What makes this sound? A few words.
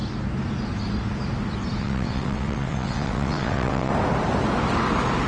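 diesel locomotive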